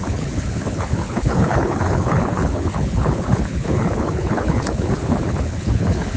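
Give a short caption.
Wind buffeting a phone's microphone outdoors, a steady low rumble.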